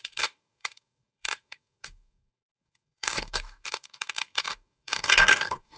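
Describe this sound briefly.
Hook-and-loop (Velcro) tearing apart again and again as a knife cuts plastic toy fruits and vegetables free of a Velcro disc.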